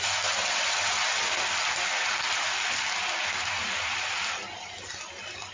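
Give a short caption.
Hot oil-roasted little millet sizzling and bubbling in a non-stick kadai just after warm water has gone in, stirred with a wooden spatula.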